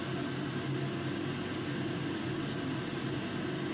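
A steady low mechanical hum with an even hiss underneath, unchanging throughout.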